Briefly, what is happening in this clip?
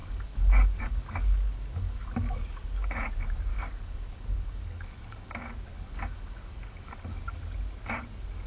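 Kayak paddling: a double-bladed paddle dips into calm water on alternate sides.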